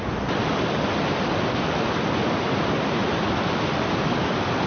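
Mountain creek rushing over boulders and small cascades: a steady wash of water that steps up slightly about half a second in.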